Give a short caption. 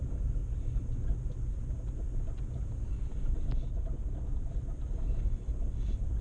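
An off-road vehicle driving a rough dirt trail: a steady low rumble of engine and drivetrain, with a light knock now and then.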